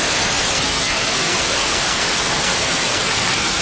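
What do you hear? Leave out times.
Steady FM receiver static: the hiss of an RTL-SDR's FM-demodulated output tuned to 435.7 MHz, with no packet burst standing out from it.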